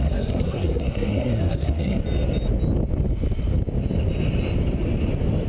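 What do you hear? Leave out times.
Wind buffeting the microphone of a camera on a paraglider in flight: a steady, loud, low rumble that rises and falls with the airflow.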